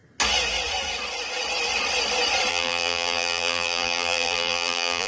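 Carbureted Gen III Hemi V8 (Edelbrock 750 four-barrel) firing up on its first start after the swap and running loud at the exhaust, then cutting off suddenly about five seconds later.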